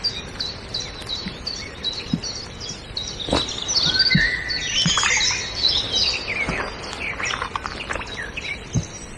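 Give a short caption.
Several wild birds singing and calling at once: many overlapping short chirps, whistles and quick sweeping notes.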